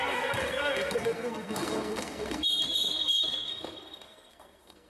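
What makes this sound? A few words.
referee whistle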